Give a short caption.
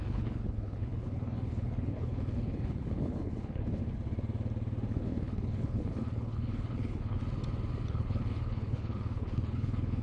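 Honda TRX-420 ATV's single-cylinder four-stroke engine running at a steady speed while riding a rough dirt trail, heard close up from the handlebars. It makes a loud, even hum.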